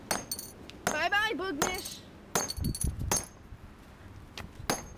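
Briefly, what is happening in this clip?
Hammer striking a small object on asphalt.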